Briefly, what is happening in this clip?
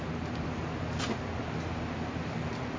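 A steady low machine hum fills the room.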